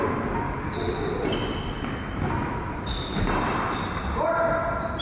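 Badminton rally on an indoor court: short high squeaks of shoes on the court surface, and a sharp crack of a racket striking the shuttlecock near the end.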